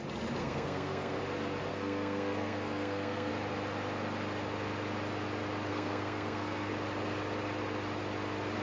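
Troy-Bilt self-propelled lawn mower's Briggs & Stratton 625 series single-cylinder engine starting, picking up to a steady run within about a second and running evenly for about nine seconds before cutting out near the end. It keeps running instead of dying after a second, the sign that its dirty carburetor has been cleaned and the fault cured.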